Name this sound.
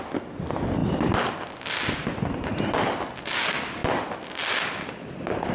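fireworks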